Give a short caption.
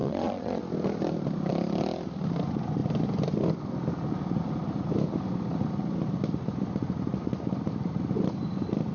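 Trial motorcycle engines idling and revving in repeated short blips, the pitch rising and falling again and again, with scattered clattering ticks.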